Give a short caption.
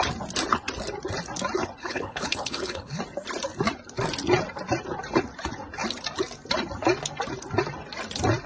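Water gushing out of a hull outlet and splattering onto the ground, pumped overboard by a Whale Gulper 220 shower drain pump.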